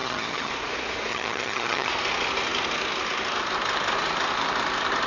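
Polaris AXYS snowmobile's two-stroke engine idling steadily just after start-up, with the drive belt riding on the spinning primary clutch; the sound cuts out for an instant a fraction of half a second in. The belt deflection has just been tightened: the belt has a little tension but does not turn the secondary clutch or squeal at idle.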